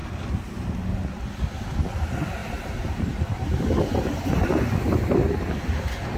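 A police SUV drives up across a parking lot and pulls to a stop close by. Its engine and tyres are loudest about three and a half to five and a half seconds in, with wind buffeting the microphone throughout.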